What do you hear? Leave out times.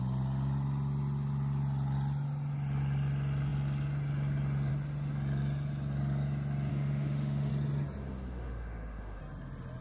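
Diesel tractor engines pulling against each other in a chained tug-of-war.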